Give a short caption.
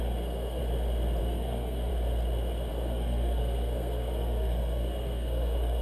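Steady machine hum with an airy rush over it, swelling and easing in a slow, regular beat.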